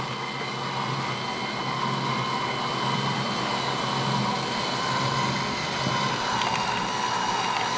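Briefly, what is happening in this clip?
Two slow-masticating cold press juicers, an AMZChef horizontal and a Dash vertical, running together with a steady motor hum and whine while juicing carrots. A few sharp knocks and cracks come through as carrot pieces are fed in and crushed by the augers.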